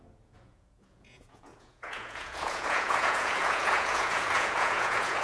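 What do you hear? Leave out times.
A grand piano's last chord dies away.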